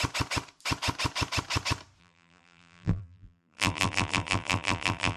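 Airsoft rifle firing rapid full-auto bursts, about ten shots a second: two short bursts, a single knock about two and a half seconds in, then a longer burst near the end.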